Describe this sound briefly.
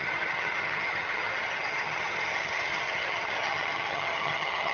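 HO scale model train running on the layout: a steady hum with the rattle of wheels on the track, growing a little louder as a Southern Pacific diesel switcher approaches.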